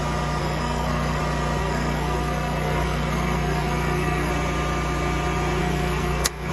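Generac standby generator running steadily under the power-outage test. About six seconds in, the automatic transfer switch throws back to utility power with a sharp clunk.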